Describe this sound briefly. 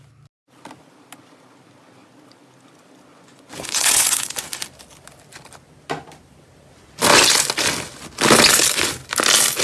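Slime handled by hand, with sticky clicks and pops as it is squeezed.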